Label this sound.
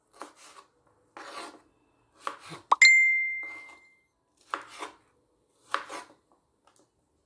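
knife chopping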